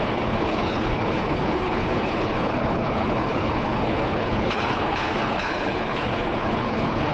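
Steady, loud din of factory machinery on a machine-shop floor, with a few light knocks about four and a half to five and a half seconds in.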